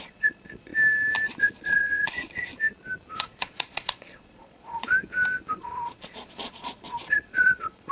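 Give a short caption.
A person whistling a tune in short held notes that step up and down.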